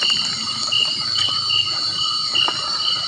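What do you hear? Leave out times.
Night insect chorus.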